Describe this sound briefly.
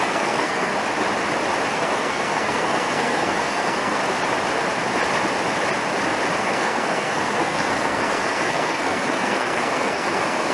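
Fast mountain river rushing over whitewater rapids: a steady, unbroken rush of water.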